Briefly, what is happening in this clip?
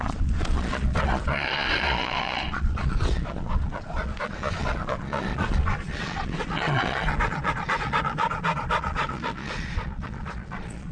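Pointing dog panting hard, with scattered short clicks and rustles.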